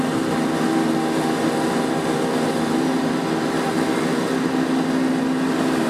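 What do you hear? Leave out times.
Engine of a shipyard mobile boat lift running steadily with an even hum while it lowers a boat in its slings toward the water.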